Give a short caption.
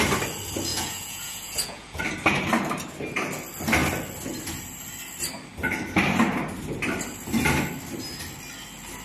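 Automated spin column assembly machine running.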